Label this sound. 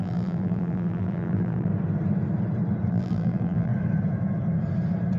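engine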